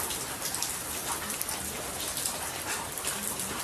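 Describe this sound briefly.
Steady rain falling, with many small sharp drop ticks through an even hiss.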